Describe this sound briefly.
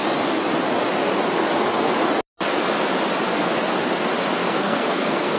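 Loud, steady rush of a waterfall, the falling water running under a fringe of ice.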